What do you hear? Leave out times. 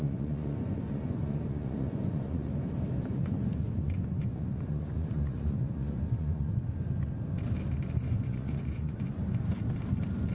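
Cabin noise inside an Embraer E145 regional jet on final approach and landing: a steady rumble of engines and rushing air.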